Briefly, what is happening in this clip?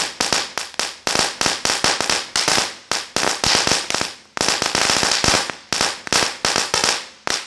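Cracker Barrel firework going off: a rapid, unbroken barrage of firecracker bangs.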